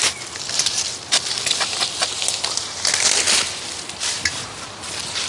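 Hand pruning shears snipping through the branches of a spice bush: a series of sharp, irregularly spaced snips and clicks, with leaves rustling as the branches are handled and cut back.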